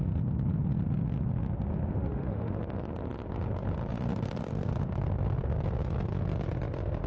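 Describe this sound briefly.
Steady, loud roar of a Delta IV Medium+ (4,2) rocket in ascent: its RS-68 main engine and two strap-on solid rocket motors firing as it climbs away.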